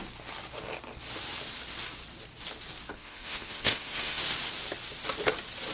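Thin plastic shopping bag rustling and crinkling as a child's hands rummage in it and pull out wrapped gifts, with a sharper crackle about three and a half seconds in.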